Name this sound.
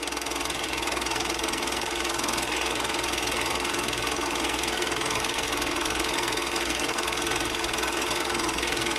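film projector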